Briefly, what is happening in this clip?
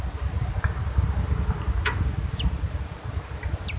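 Small birds chirping.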